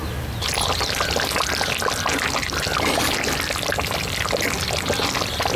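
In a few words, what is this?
simmering curry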